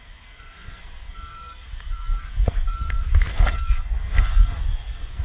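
A vehicle's reversing alarm beeping: a single-pitch beep repeated evenly, about one every three-quarters of a second. Underneath runs low rumbling and rubbing from the camera strapped on the dog's back as he moves, louder in the second half.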